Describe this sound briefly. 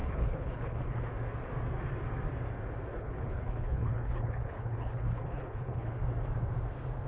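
Diesel-hauled Mugunghwa passenger train running: a steady low rumble.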